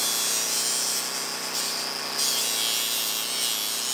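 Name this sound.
power tool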